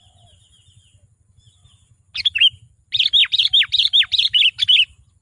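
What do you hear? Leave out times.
Sooty-headed bulbul singing.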